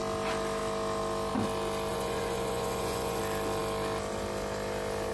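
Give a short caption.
Aquarium filter pump motor humming steadily, with water bubbling from its outlet.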